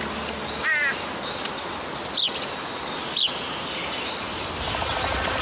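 Birds calling over a steady outdoor hiss: two harsh, falling calls near the start, then two short, high chirps about two and a half and three and a half seconds in.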